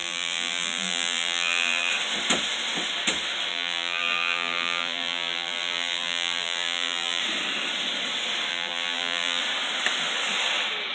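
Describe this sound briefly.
Ground fountain firework spraying sparks with a steady hiss.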